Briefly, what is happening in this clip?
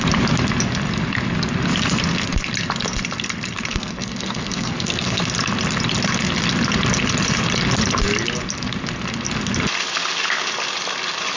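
Battered pieces deep-frying in hot oil: a steady sizzle and bubbling with scattered crackling pops.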